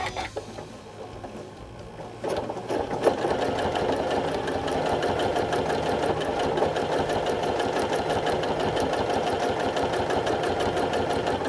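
Janome Continental M8 sewing machine quilting under its Accurate Stitch Regulator: it starts stitching slowly on the start button, then about two and a half seconds in it speeds up and runs louder and steady as the fabric is moved, the regulator matching the stitch speed to the fabric's movement.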